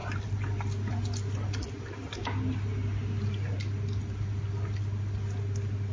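Wooden spoon stirring thick tomato pulp and minced beef in a frying pan: wet squelching with scattered light clicks of the spoon against the pan, over a steady low hum.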